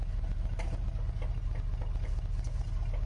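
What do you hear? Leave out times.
1977 Chevrolet K10 pickup's engine running at low revs in drive as the truck creeps along, heard from inside the cab as a steady low rumble.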